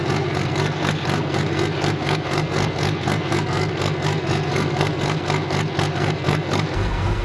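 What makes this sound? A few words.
tractor engine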